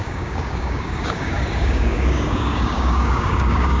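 Crickets chirping in a high, rapid, even pulse, with the low rumble of passing traffic growing louder over the second half.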